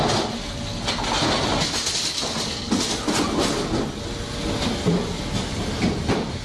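Fish-processing line machinery running: a conveyor belt and a Pacmate packing machine clattering and rattling over a steady hiss.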